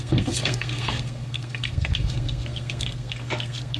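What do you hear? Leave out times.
A cat licking Churu paste treat from a squeeze tube held in a hand: faint, quick wet licking and smacking clicks, with a few louder smacks along the way.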